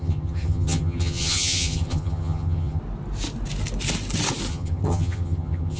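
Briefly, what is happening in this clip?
Tissue paper stuffing rustling and crinkling in irregular bursts as a leather and suede handbag is handled and opened, with a few sharp clicks and taps from the handling.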